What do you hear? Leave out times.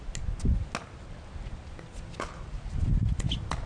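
Pickleball paddle striking a plastic pickleball: sharp pops.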